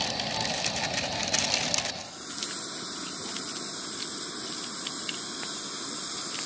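Mutton curry gravy cooking in an open pressure cooker on a gas stove. For about two seconds there is clattering and scraping as it is stirred, then a steady hiss from the simmering pot and flame.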